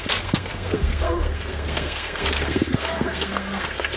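Knocks and clatter of boxes and a folded table being pushed into a car boot, a few sharp strikes in the first second and more around the middle, with brief talk over them.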